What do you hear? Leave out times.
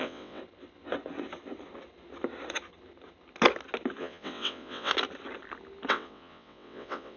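Small hard plastic waterproof case handled and its latch worked open: irregular plastic knocks, rubbing and rattling, with a few sharp clicks standing out.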